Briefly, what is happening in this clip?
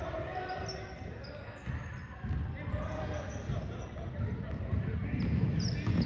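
Basketball game in a gymnasium: the ball bouncing on the hardwood court again and again amid the shouts of players and spectators, all echoing in the large hall.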